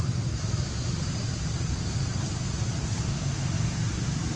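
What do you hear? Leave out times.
Steady outdoor background noise: a constant low rumble under an even hiss.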